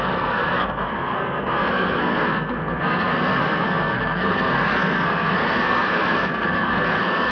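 Heavy industrial machinery running, a loud steady mechanical din with a constant hum.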